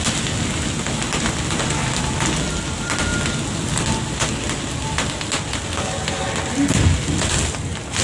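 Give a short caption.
An egg frying in oil on a hot flat pan.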